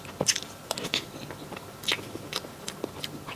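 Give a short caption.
Close-up mouth sounds of eating a light, soft cream sponge cake from a spoon.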